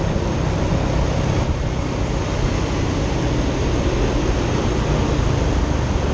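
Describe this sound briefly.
Motorcycle engine running at low road speed among traffic, under a steady low rumble of wind on the microphone.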